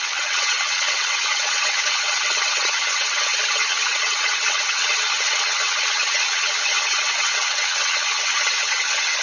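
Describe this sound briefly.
Metal lathe turning a rusty steel bar, the cutting tool peeling it down to bright metal.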